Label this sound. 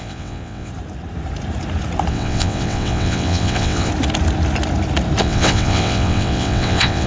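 engine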